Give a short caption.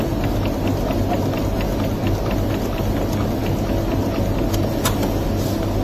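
Epson L130 inkjet printer printing a sheet of sublimation paper.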